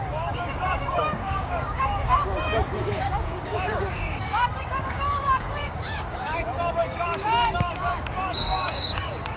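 Sideline spectators at a youth soccer game calling out and cheering, with many voices overlapping. A short, high whistle blast comes near the end.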